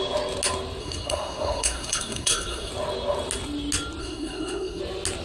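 Metal spoon clinking against a glass bowl while a thick Vaseline paste is stirred: irregular sharp clinks, about eight of them, some close together.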